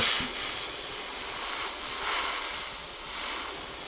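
Airbrush hissing as it sprays a light coat of clear over a model's paint, with stronger spray passes right at the start and again about two seconds in.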